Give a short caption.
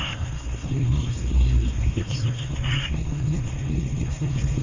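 Rice-field ambience: a steady high insect drone with scattered short bird chirps, over low wind rumble on the microphone.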